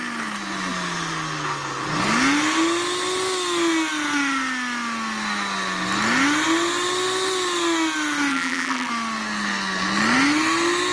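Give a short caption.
Ninja Chef high-speed blender running its Extract program on chopped ginger root.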